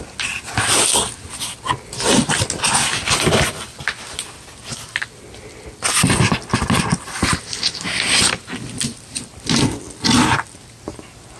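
Cardboard box and plastic wrapping being handled: irregular scraping and rustling, with sharper knocks about five and a half and six and a half seconds in.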